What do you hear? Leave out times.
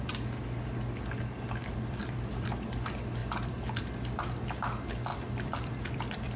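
A dog eating raw ground meat from a glass dish: chewing with scattered short clicks, over a steady low hum.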